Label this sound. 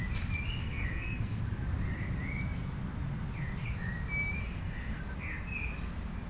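bird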